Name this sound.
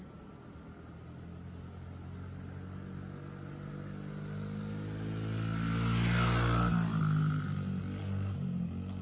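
dirt bike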